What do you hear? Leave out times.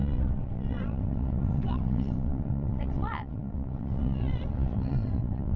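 Steady road and engine rumble inside the cabin of a moving Chevrolet Suburban.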